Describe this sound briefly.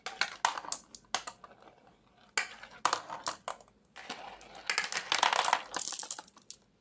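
Glass marbles rolling down a plastic spiral ramp and dropping into a plastic toy dump truck's bed, clattering against the plastic and the marbles already there.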